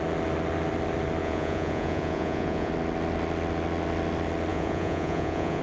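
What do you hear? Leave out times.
Paramotor engine and propeller running steadily at cruise power.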